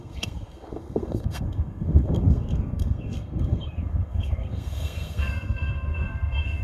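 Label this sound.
train horn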